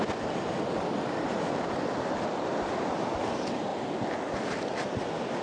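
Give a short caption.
Surf washing onto a beach: a loud, steady rushing noise with scattered short crackles through it.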